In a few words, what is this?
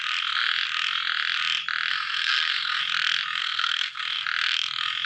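frog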